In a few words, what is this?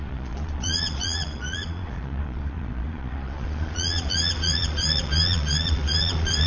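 bird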